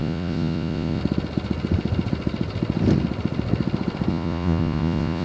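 An engine idling, with a steady, rapid, even beat and a brief louder swell about three seconds in.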